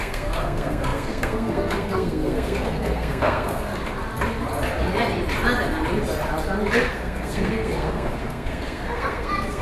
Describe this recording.
Rainy Day, Went out from the hospital after hospital building to another building, Zoom H4n+ Soundman OKM II